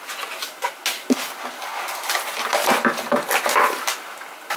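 Paper and card being handled: a run of short rustles and light taps as the card album is pressed flat, shut and picked up. The taps come thickest from about two to four seconds in, with one more brief clatter near the end.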